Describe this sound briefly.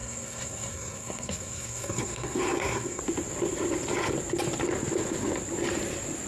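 Insects shrilling in one steady high-pitched drone. A few scattered clicks.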